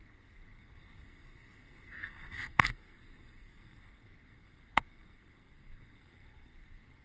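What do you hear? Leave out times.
A few sharp clicks from climbing gear and rope being handled.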